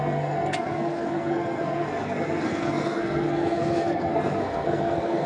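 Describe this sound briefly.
Fishing vessel's engine and deck machinery running with a steady, loud drone.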